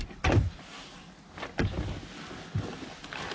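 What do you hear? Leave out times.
Plastic retaining clips of a Mercedes W205 C-class door trim panel popping loose as the panel is pried off with a plastic trim tool: a long run of sharp, irregular clicks and knocks.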